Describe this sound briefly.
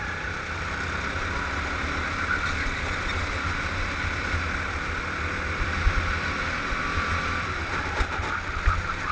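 Go-kart engine running at speed as the kart laps the track, its pitch falling and rising again and again through the bends, over a steady low rumble.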